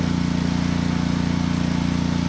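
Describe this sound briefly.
An engine running steadily at an unchanging speed, a constant drone.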